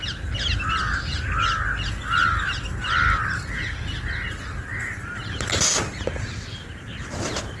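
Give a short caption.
Grey francolin calling: groups of three rising-and-falling notes, with a fast run of high ticking notes in between.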